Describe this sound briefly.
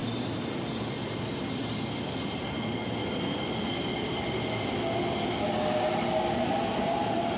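Commuter electric train running at the station platform: a steady rumble of wheels on rails.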